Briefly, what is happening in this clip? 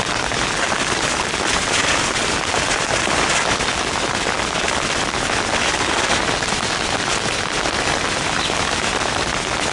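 Steady rain pattering: an even hiss of drops with many small crackling ticks all through.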